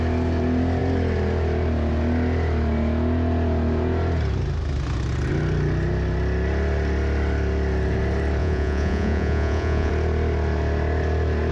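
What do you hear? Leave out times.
Off-road vehicle engine running at steady throttle.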